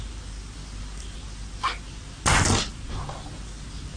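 A sharp clatter about two and a half seconds in, a few quick rebounding strikes: metal scissors set down on a wooden desk. A faint click comes just before it.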